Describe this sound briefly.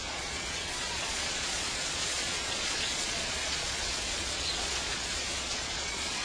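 Outdoor nature ambience: a steady rushing hiss with a few brief, high bird chirps scattered through it.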